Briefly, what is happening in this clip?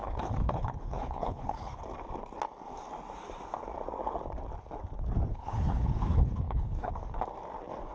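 Hockey skates scraping and carving on outdoor rink ice during a pickup game.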